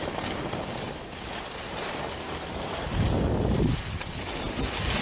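Wind buffeting the microphone of a skiing camera, with skis hissing and scraping over packed snow. The rumble swells about three seconds in, and a brighter scraping hiss builds near the end as a turn is carved.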